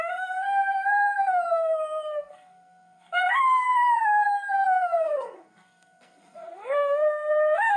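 A dog howling three times, each howl two to three seconds long and dropping in pitch at its end, set off by an emergency warning siren whose faint steady tone shows in the gaps between howls.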